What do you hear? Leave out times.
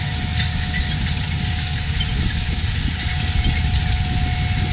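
John Deere 7830 tractor's six-cylinder diesel engine running steadily under load as it pulls a corn planter.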